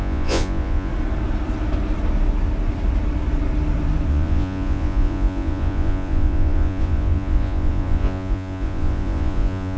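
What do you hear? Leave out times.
UTTZ-6241.01 (MAZ-203T) trolleybus running along the road, heard inside the driver's cab: a low, steady road-and-drive rumble with a steady hum.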